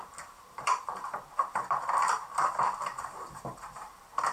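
Clear plastic blister packaging and its cardboard backing crinkling and crackling as they are handled and pulled apart, in a run of irregular crackles.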